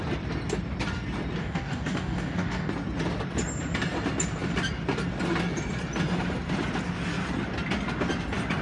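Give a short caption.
Railway tank wagons of a long freight train rolling past close by, their wheels clattering steadily over the rail joints.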